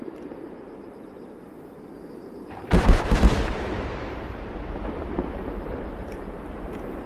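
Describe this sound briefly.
Large 30 cm (No. 10) aerial firework shells, fired six at a time, bursting with heavy booms.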